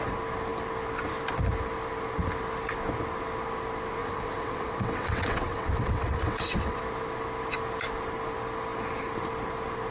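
Computer keyboard and mouse clicks, scattered taps with a quick run of keystrokes a little past halfway and one sharp click after it, over a faint steady electrical hum.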